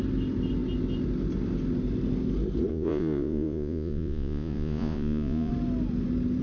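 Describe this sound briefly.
Supercharged inline-four engine of a 2020 Kawasaki Z H2 with an SC Project CRT exhaust and Akrapovic headers, running at low speed in a slow line of motorcycles.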